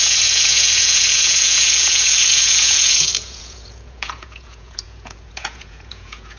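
Kitchen tap running in a steady stream onto slices of white bread in a plastic tub, then shut off abruptly a little before three and a half seconds in. After that, faint scattered clicks and squishes as a hand presses the soaked bread down in the tub.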